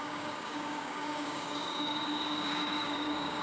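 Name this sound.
freight train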